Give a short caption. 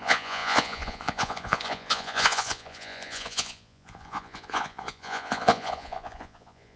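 A cardboard trading-card box being opened and a foil card pack taken out by hand.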